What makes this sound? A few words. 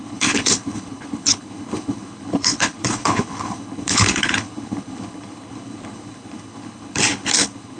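handling noise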